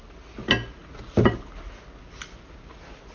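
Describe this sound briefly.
Biting and chewing on a whole boiled octopus's tentacles: sparse wet mouth sounds.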